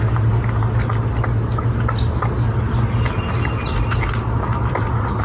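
A cat eating from a bowl, chewing with small irregular clicks of teeth and food.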